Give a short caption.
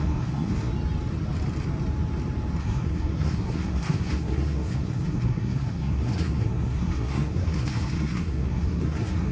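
Steady roar of a Boeing 787 jet airliner's engines and airflow heard inside the cabin, deep and unchanging. A faint steady whine rides on top.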